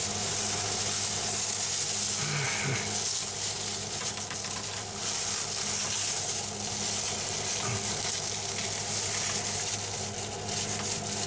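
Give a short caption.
Clear plastic-bag gloves crinkling and rustling as hands press and work resin-wet fiberglass cloth into place, over a steady low hum.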